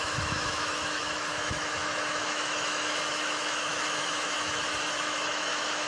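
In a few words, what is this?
heat gun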